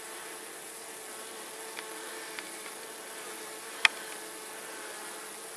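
Honeybees buzzing in a steady hum as they crowd together at the hive entrance. A couple of faint clicks, and one sharp click about four seconds in.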